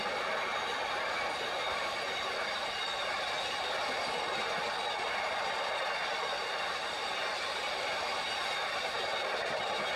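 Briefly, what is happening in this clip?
A long freight train of bogie tank wagons rolling past close by, its wheels and running gear making a loud, steady rumble with several high steady ringing tones.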